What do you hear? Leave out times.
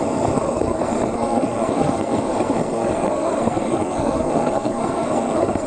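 A steady, even mechanical roar with no clear beat, unchanged throughout.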